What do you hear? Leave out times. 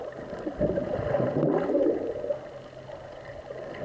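Muffled underwater sound picked up by an action camera in its waterproof housing.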